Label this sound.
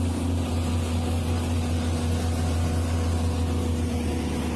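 excavator engine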